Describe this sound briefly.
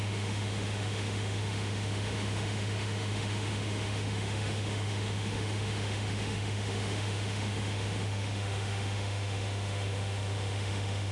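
Beechcraft Bonanza V35's six-cylinder piston engine and propeller droning steadily on final approach, heard inside the cockpit as a loud, deep, even hum.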